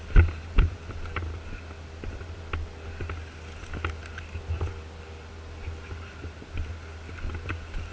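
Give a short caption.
Footsteps and gear knocking from a player moving on foot.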